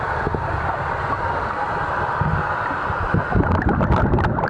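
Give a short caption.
A scuba diver breathing underwater through a regulator.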